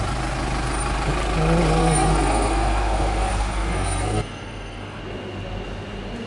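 Road vehicle engines running at a station taxi rank, a steady diesel-like hum with a pitch that wavers as one vehicle revs slightly. About four seconds in it cuts abruptly to a quieter steady hum.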